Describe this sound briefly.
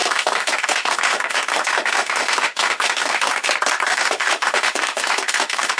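A group of people clapping: a dense run of quick, uneven claps.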